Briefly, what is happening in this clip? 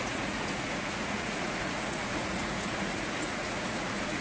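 Steady rain falling on a garden: an even hiss with scattered faint drop ticks.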